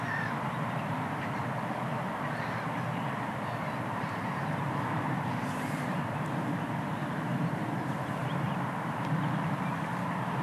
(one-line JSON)
{"title": "Olsztyn, Polska - Track lake", "date": "2013-04-13 15:09:00", "description": "Track lake. Ice is still present.", "latitude": "53.79", "longitude": "20.54", "altitude": "122", "timezone": "Europe/Warsaw"}